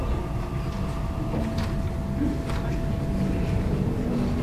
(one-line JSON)
{"title": "Favoriten, Wien, Austria - Kunst Am Bau", "date": "2017-01-23 18:40:00", "latitude": "48.19", "longitude": "16.38", "altitude": "203", "timezone": "GMT+1"}